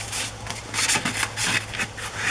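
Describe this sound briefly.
Paper rustling and sliding as a tag is pulled from a paper library pocket in a journal and tucked back in.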